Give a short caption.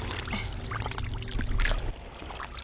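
Water splashing and pouring, broken by many small knocks and splashes.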